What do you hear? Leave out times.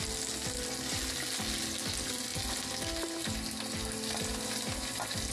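Chopped cabbage, onion and scotch bonnet pepper sizzling steadily in hot vegetable oil in a nonstick frying pan. A few sharp clicks come from a utensil knocking on the pan as the vegetables are stirred.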